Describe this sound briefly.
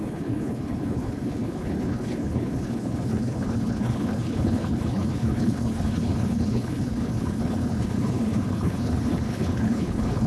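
Small fountain jets splashing and trickling into a shallow pool, over a steady hum of background traffic and city noise.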